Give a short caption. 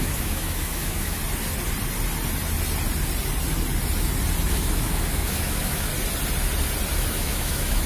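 Steady city street noise: a low, uneven rumble under an even hiss, with no distinct events standing out.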